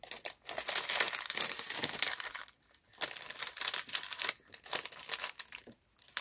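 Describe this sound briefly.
Clear plastic bag crinkling and rustling in irregular bursts as a layered paper embellishment is slid into it and the bag is handled.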